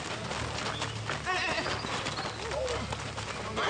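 Men's voices shouting and calling out during a casual football game, over a low rumble of wind on the microphone. A loud shout comes about one and a half seconds in, and louder calling starts near the end.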